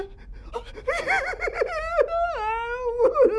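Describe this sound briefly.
A person's high-pitched wailing moan.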